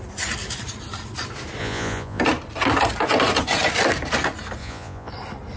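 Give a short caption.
Rubbing and rustling of a car seat back frame, its upholstery and plastic wrap being handled.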